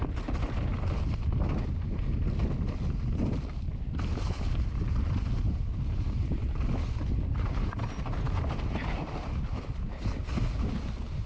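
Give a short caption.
A mountain bike rattling and knocking over rough trail, with frequent sharp thuds and wind buffeting a GoPro action camera's microphone as a steady low rumble.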